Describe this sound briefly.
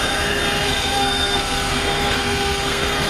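Dirt Devil Quick Flip Pro cordless handheld vacuum running steadily on its bare suction nozzle, without the powered brush, as it is drawn over a carpeted dash mat: a steady motor whine over a rush of air.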